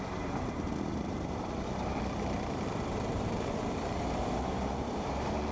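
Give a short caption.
Junior Rotax 125 cc two-stroke kart engines running at racing speed in a close pack, the onboard kart's engine closest. The engine pitch rises and falls repeatedly as the karts slow for corners and accelerate out.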